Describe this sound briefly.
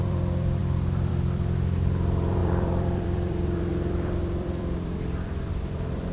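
An engine running steadily, heard as a low, even hum that holds one pitch throughout.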